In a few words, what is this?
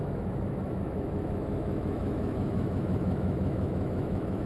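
diesel locomotive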